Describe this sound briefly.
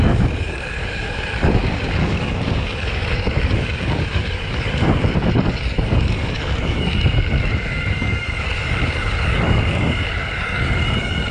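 Onsra Black Carve belt-drive electric skateboard in motion.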